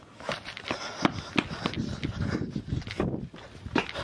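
Hurried footsteps of sneakers on asphalt: a string of irregular sharp knocks, roughly three a second.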